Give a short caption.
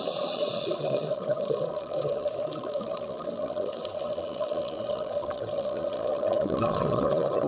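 Scuba diver breathing through a regulator underwater.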